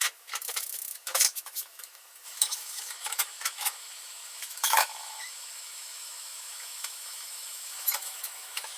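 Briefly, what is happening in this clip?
Kitchen utensil clicks and clinks against a square metal tamagoyaki pan as a rolled omelette is lifted out.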